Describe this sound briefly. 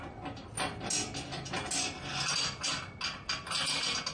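Steel receiver-hitch bolts and mounting hardware clinking and clicking against the frame as they are handled and threaded back in by hand.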